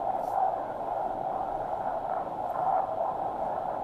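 Steady road and engine noise of a vehicle being driven, an even hiss with no distinct events.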